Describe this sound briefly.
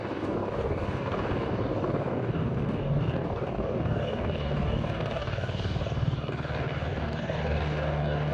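PZL W-3A Sokol twin-turbine helicopter flying a display, its main rotor beating and its turbine whine shifting up and down in pitch as it manoeuvres and passes.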